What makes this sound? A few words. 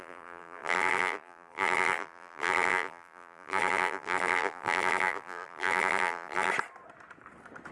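airsoft rifle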